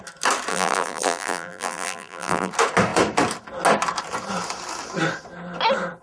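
An irregular run of about ten sharp clicks and knocks over a few seconds.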